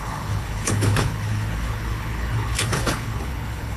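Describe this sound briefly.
2002 Ford Focus driver's door lock mechanism clicking as it is worked repeatedly.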